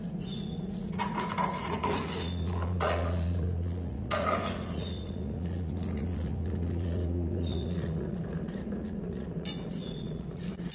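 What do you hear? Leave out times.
A metal food can and its lid clinking and scraping against a ceramic plate as wet cat food is worked out of the can. Scattered sharp clinks.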